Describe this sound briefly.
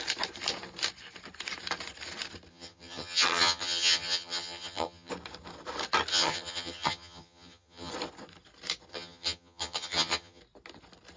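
IKEA Okuvlig bamboo drinking straws clacking and rattling against one another as a bundle of them is gripped and shifted in the hands. It comes as irregular runs of quick clicks.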